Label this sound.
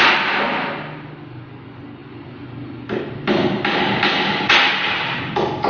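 hammer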